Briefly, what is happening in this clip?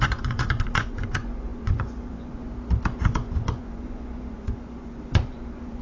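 Royal Kludge RK87 mechanical keyboard typed on with force.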